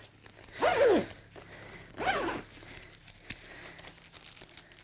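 Zipper on a soft-sided fabric pet carrier being pulled shut across its top. It comes as two short rasps, about a second in and again a little after two seconds, followed by faint handling of the bag.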